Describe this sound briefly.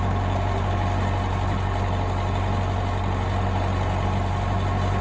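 Diesel backhoe engine running steadily under way, heard up close from its hood.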